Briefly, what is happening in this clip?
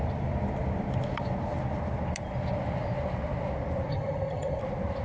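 Casting reel being cranked to retrieve a lure after a cast, giving a steady whir.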